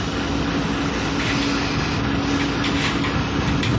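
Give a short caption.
Semi-trailer tipper truck's diesel engine running steadily.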